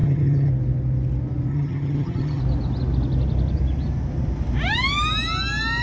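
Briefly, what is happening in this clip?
Convoy vehicle engines run with a steady low hum.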